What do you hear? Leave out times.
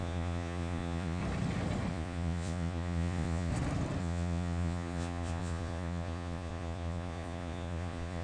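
Steady low rumble of a vehicle engine running.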